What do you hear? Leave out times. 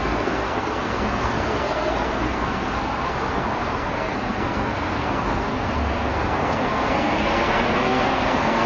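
Street traffic: cars driving past.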